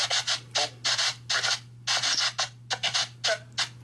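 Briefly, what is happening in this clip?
SBX12 spirit box app on a phone sweeping through radio frequencies.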